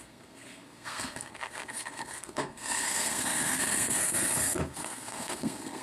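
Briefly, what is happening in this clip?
A blade slitting clear packing tape along the seam of a cardboard box, with scratching and rubbing against the cardboard.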